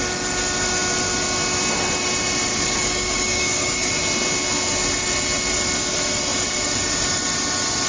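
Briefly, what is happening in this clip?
A 5-axis CNC woodworking machine's spindle running with a steady high whine while drilling holes into a curved wooden workpiece, over a loud hiss.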